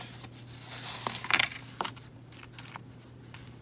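Paper coin-roll wrapper rustling and crinkling as a roll of pennies is opened and spread out by hand, with a few light clicks of the copper coins.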